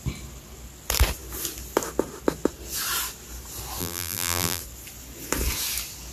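Handling noise from a phone being moved about: a sharp knock about a second in, a quick run of small clicks just after, and soft rustling.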